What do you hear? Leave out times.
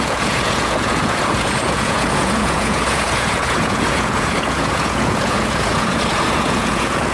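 Steady rush of wind and road noise from a vehicle moving along a road, with wind buffeting the microphone.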